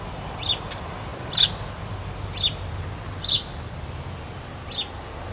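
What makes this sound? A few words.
bird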